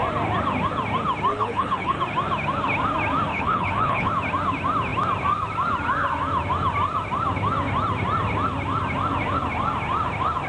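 Police motorcycle siren sounding a fast yelp, its pitch sweeping up and down about four times a second without a break, over a low murmur of crowd noise.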